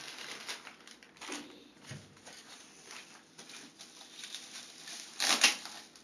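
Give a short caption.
Plastic wrapping crinkling and rustling as the monitor stand's parts are pulled out of their bag by hand, in irregular bursts.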